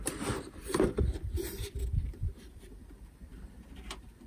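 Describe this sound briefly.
Intermittent handling noises of small hard objects: light clicks, taps and scrapes.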